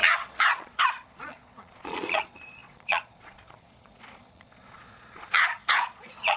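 Dog barking in short, sharp barks: three quick barks, then a longer one, a single bark, and three more near the end.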